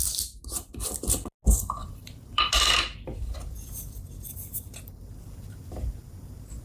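Screw-top lid being twisted off a glass jar of sesame paste: a run of short gritty scrapes, then one louder scrape about two and a half seconds in. After that only faint small sounds of a wooden spoon going into the paste.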